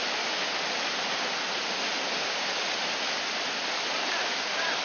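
Whitewater rapids on a small rocky river rushing steadily, an even, unbroken noise of churning water.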